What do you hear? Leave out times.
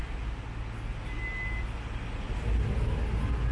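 City street traffic running past.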